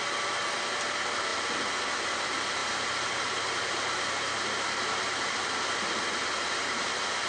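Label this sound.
fan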